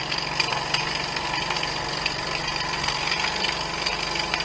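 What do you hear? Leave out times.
Cheddar Models Mk.1 Pipit model steam engine, a small single-cylinder oscillating engine, running steadily on steam from its boiler.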